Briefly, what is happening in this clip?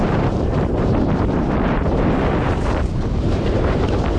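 Wind rushing over a GoPro action camera's microphone as a snowboard rides fast downhill, mixed with the board scraping through chewed-up snow. The noise is loud and continuous, with a few brief lulls.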